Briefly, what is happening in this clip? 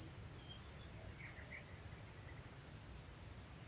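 Steady high-pitched insect chorus in the surrounding forest.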